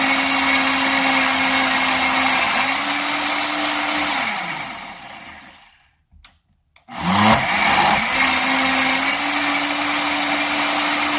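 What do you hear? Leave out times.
Countertop blender motor running at high speed, blending a smoothie.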